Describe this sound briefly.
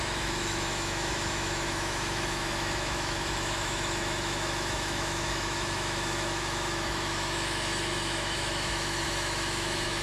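Blast cabinet gun spraying abrasive media onto an intake balance tube.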